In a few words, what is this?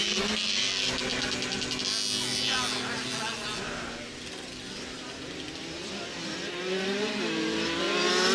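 motorcycle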